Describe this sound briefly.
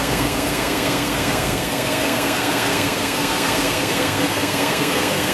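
Industrial tissue paper rewinding line running.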